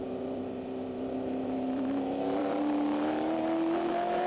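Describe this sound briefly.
The 289 Windsor V8 of a 1964 Ford Mustang race car, heard from inside the cabin, pulling hard through the gears.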